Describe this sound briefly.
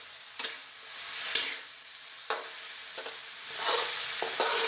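Vegetables and minced pork sizzling in a metal wok with a steady frying hiss.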